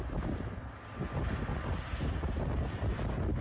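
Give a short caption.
Strong wind buffeting the microphone throughout, with the low running of a Mount Washington Cog Railway diesel locomotive moving off along the track with its passenger coach.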